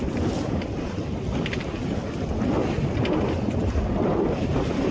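Wind buffeting the microphone over a steady rush of water along the hull of a Hawk 20 sailing day boat, heeled over and sailing close-hauled through choppy sea.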